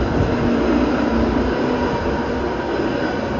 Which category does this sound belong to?
Sound effects > Vehicles